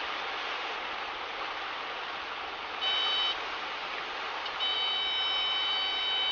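Steady rush of a light airplane's engine and airflow heard through the headset intercom. A high steady warning tone, the stall warning horn, sounds briefly about two and a half seconds in and then holds from about four and a half seconds in, as the plane flares and settles onto the runway.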